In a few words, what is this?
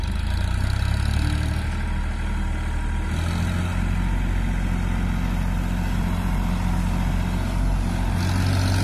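tractor engine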